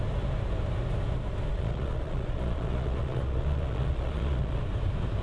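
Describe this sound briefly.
Rubber-tyred automated people-mover train running steadily through a tunnel, heard from inside the car: an even, heavy rumble with a faint constant tone above it.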